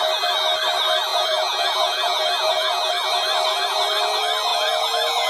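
Midland NOAA weather radio sounding its siren alert for a required weekly test: a loud, rapid up-and-down warble of about four sweeps a second over a steady tone, with a second tone slowly rising in pitch in the latter half.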